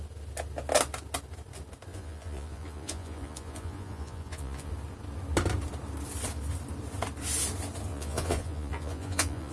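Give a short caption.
Screws being driven back into the plastic underside of an Acer TravelMate 4230 laptop with a small screwdriver: scattered light clicks and taps.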